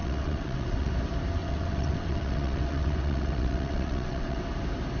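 Car engine idling, heard from inside the cabin: a steady low hum with a faint constant tone above it.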